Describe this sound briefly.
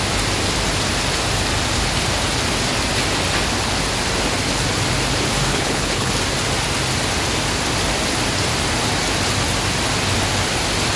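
Heavy rain pouring down onto paving, trees and shelter roofs as a steady, even hiss.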